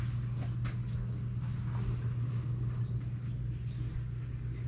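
A steady low hum, with a few faint clicks over it.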